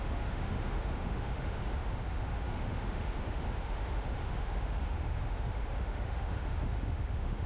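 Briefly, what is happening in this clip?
Steady running noise of a vehicle driving along a wet sand beach: engine and tyre rumble mixed with wind.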